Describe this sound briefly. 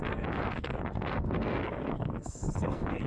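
Wind buffeting the microphone of a handheld action camera: a loud, uneven rumble.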